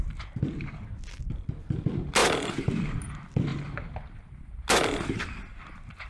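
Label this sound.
rifle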